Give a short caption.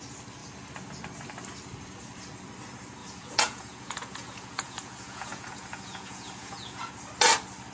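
Braising liquid bubbling in an aluminium stockpot over a steady background hum, with a metal spoon clinking against the pot now and then while the pig head is basted.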